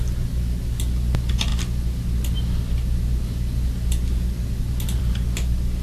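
Computer mouse clicks and keyboard key presses: scattered light clicks at irregular intervals, over a steady low hum.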